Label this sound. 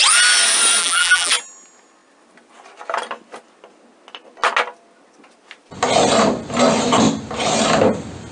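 circular saw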